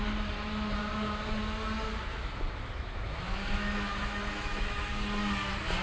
berlin, frobenstr, tree cut and street prostitution
prostitutes on the street speaking to passengers, the sound of a machine saw cutting trees
soundmap d: social ambiences/ listen to the people - in & outdoor nearfield recordings
frobenstrasse